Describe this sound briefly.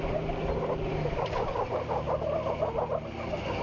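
Vehicle engines labouring at low speed under load while towing up a steep rock climb. The revs rise and fall unevenly as the vehicles crawl and strain.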